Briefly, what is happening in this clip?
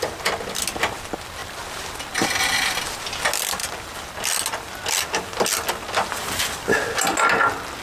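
Socket ratchet clicking in short runs as steel motor mounting bolts are worked loose on a sawmill's engine mount, to relieve drive belt tension.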